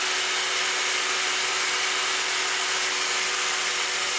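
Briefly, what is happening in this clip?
Vacuum cleaner running steadily, its hose nozzle drawn over a cockatoo's feathers: a loud, even rushing hiss with a steady hum under it.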